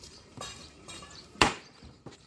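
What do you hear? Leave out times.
Light kitchen-work knocks at a paratha stall.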